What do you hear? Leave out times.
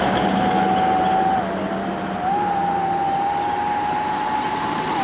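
Road traffic passing close by: a bus, cars, vans and a motorbike.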